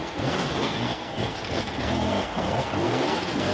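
Enduro dirt bike engine revving hard under load on a steep muddy climb, its pitch rising and falling again and again as the throttle is worked.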